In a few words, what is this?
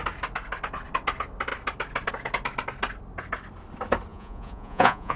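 chalk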